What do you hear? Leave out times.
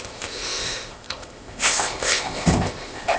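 Painter's tape being pulled off the roll in short tearing rips and rubbed down by hand along a rocket body tube and fins, with scattered handling knocks.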